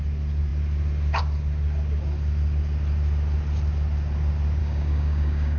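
An American Bully dog gives a single short bark about a second in, over a steady low hum.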